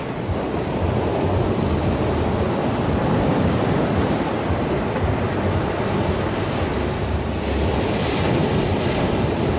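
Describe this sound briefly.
Ocean surf.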